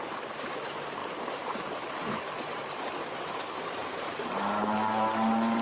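Fast-flowing floodwater rushing and churning over a road, a steady rushing sound. A steady humming tone joins in for about the last second and a half.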